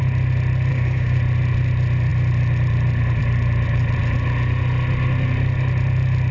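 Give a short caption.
Ducati 1098S's L-twin engine running at a steady cruising pace under the rider, heard from a bike-mounted camera.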